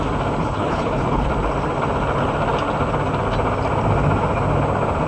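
A steady, low engine rumble with a few faint clicks.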